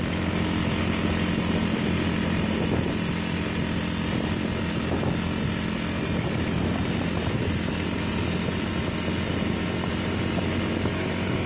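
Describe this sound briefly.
Motorcycle engine running steadily while riding, its drone mixed with rushing wind and road noise.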